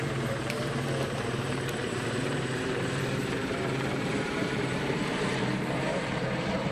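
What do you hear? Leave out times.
Helicopter circling overhead.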